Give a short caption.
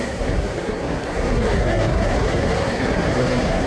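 Sea waves breaking and washing over a rocky shoreline, the surf swelling and falling back in an unbroken rush.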